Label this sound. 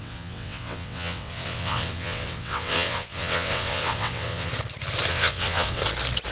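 macaque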